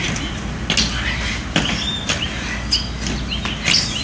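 Soft thuds of feet and hands landing on a patio during burpee jumps, several about a second apart, with birds chirping in the background.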